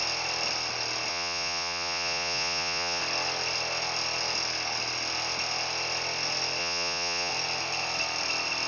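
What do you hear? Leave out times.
Small two-stroke gas engine, fitted with a 50 cc chainsaw carburettor and muffler, running at a steady speed and turning an 18x12 model-airplane propeller. The builder says both the carburettor and the propeller are too big for this engine.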